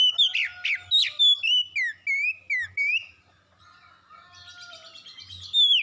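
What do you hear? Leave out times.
Oriental magpie-robin (kacer) singing.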